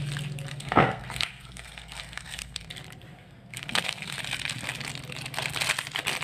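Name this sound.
plastic bag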